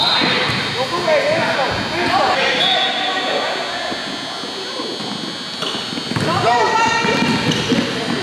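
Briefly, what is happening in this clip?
Sounds of a basketball game in a gym hall: a ball bouncing on the hardwood floor amid shouting voices of coaches and spectators.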